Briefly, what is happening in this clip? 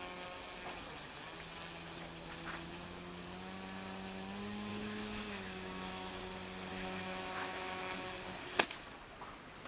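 Electric motor of a small radio-controlled model sled running with a steady whine.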